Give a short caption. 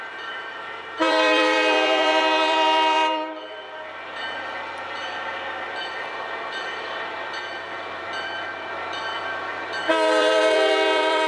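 MBTA commuter-rail diesel locomotive's air horn blowing the grade-crossing signal: long, long, short, long, each blast several notes together. A crossing bell rings steadily underneath.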